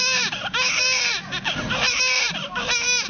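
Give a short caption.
Newborn baby crying in a run of short wails, one after another.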